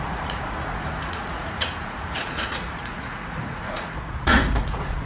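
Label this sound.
drill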